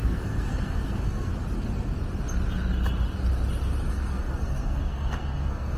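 Steady rumble of street traffic, with a few faint ticks mixed in.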